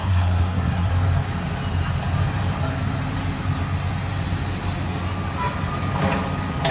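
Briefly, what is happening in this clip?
Caterpillar hydraulic excavator's diesel engine running steadily at a distance while it digs.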